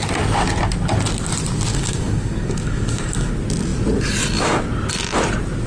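Clear plastic bag rustling and small loose plastic toy parts being handled and set down on a table, with a few light clicks and knocks.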